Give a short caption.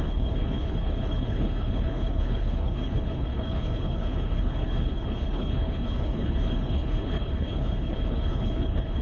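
Helicopter in cruising flight, heard from inside the cabin: a loud, steady rotor and engine rumble with a constant high whine over it.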